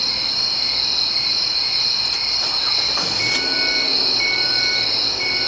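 Crickets chirping steadily, a continuous high trill. About three seconds in, a faint two-note beep joins, repeating roughly once a second.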